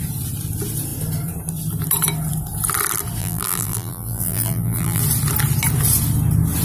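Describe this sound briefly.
Steel spoon clinking against a glass bowl as pieces of slate pencil are dropped into a wet slurry of slate-pencil powder and stirred: a string of separate sharp clinks and clicks, over a low steady hum.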